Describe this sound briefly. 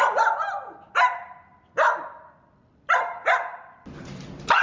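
Samoyed barking repeatedly.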